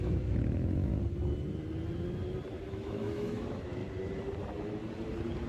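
Motorcycle engine running under way, its pitch rising slowly as the bike gathers speed, with wind rumbling on the microphone.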